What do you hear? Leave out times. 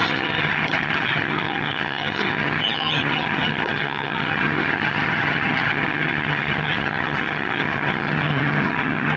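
Baseball smacking into a leather glove during a game of catch.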